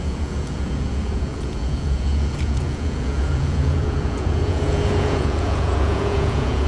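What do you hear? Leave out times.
Steady low rumble.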